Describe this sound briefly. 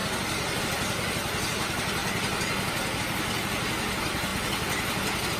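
Paddy reaper's Honda four-stroke petrol engine running steadily.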